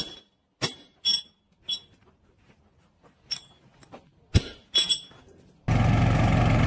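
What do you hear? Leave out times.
A hammer striking a steel chisel on a stone block, a series of sharp strikes.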